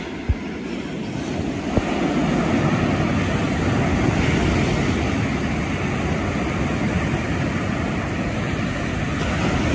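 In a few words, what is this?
ocean surf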